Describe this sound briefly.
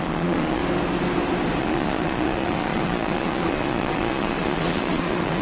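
Steady mechanical hum and rumble of an MBTA Blue Line subway train, Siemens-built cars, standing at an underground station platform, with a couple of steady low tones.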